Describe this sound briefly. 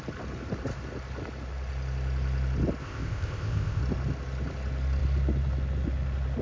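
Bernards W1050C compact wheel loader's diesel engine running as the machine drives, turns and works its loader arm.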